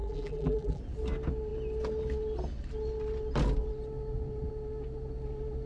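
A Jeep Wrangler heard from inside the cabin: a steady low engine and road rumble, with a whine that keeps cutting in and out. A few sharp knocks come through, the loudest about three and a half seconds in.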